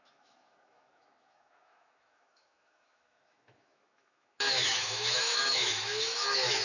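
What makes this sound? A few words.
power saw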